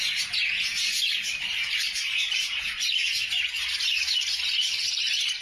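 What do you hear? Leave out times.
A flock of budgerigars chattering and warbling: a dense, continuous mix of high chirps and twitters.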